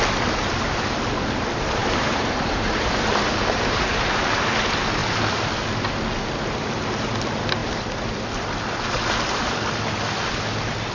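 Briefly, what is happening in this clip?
Steady rush of boat wake and churned water, swelling and easing several times, over a low boat-engine rumble.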